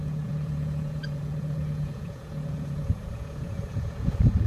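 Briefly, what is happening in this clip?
Engine of a distant farm machine running steadily as a low hum.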